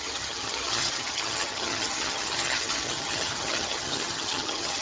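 Chicken pieces and capsicum simmering in their own released juices in a non-stick pan on a gas flame: a steady sizzle and bubble of the watery liquid.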